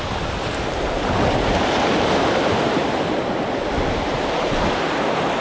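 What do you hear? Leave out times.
Sea waves washing and foaming against the concrete blocks of a breakwater, swelling and easing in surges, with wind buffeting the microphone as a low rumble.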